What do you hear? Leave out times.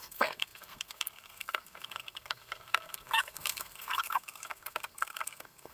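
Light, irregular clicks and scratches of a small screwdriver and screws on a plastic smart-switch housing as its cable clamp is screwed down.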